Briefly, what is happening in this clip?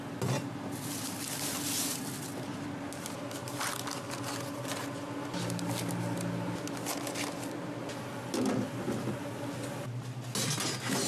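Kitchen work with utensils and dishes: scattered clinks and knocks of metal and glassware over a steady machine hum. A few short bursts of hiss come through.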